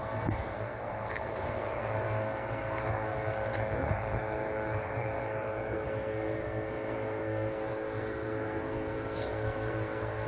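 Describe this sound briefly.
Steady drone of a small engine running at constant speed.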